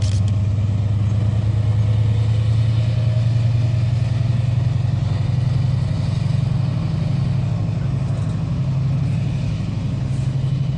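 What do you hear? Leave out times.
Freightliner Class 70 diesel-electric locomotive's V16 engine working under power as it hauls a container train away from a stand, a loud steady low drone.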